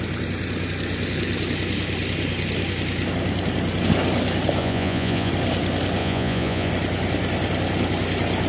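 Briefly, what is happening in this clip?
Water rushing out of the large outlet pipe of a tractor-driven propeller (fan) pump into a sandy channel, over the steady running of the Fiat 480 tractor's three-cylinder diesel engine that drives the pump.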